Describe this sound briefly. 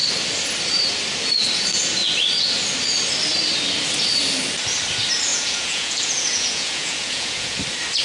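Small songbirds chirping and trilling in short, scattered phrases over a steady outdoor hiss, with a couple of faint clicks.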